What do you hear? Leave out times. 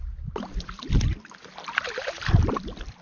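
Wind rumbling on the microphone.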